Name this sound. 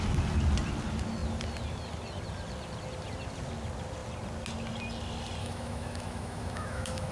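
shotgun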